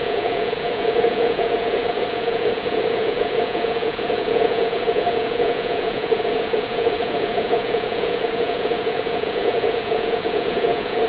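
A steady hum and hiss with no change, and no bird calls standing out.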